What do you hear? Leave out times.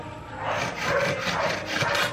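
Hacksaw cutting through a green bamboo stem in repeated back-and-forth strokes.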